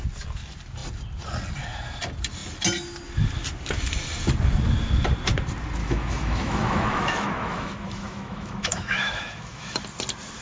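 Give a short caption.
Hand ratchet and socket tightening the bolts of a car's rear brake caliper: scattered clicks and metal knocks.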